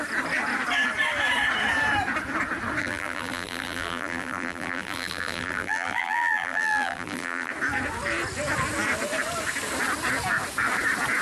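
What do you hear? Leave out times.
A large flock of domestic ducks quacking non-stop, many calls overlapping into a dense chatter.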